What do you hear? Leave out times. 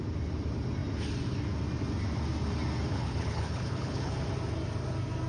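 BNSF freight train's diesel locomotives passing close by, a loud steady low engine rumble mixed with wheel and rail noise.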